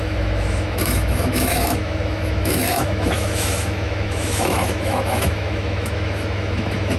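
Pencil scratching on wood: several short marking strokes along a wooden box lid, over a steady low hum.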